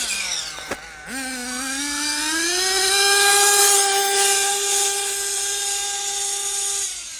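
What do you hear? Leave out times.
HPI Trophy 3.5 RC car's small two-stroke nitro engine running at high revs on two high-speed passes. Each time the high-pitched whine grows loud.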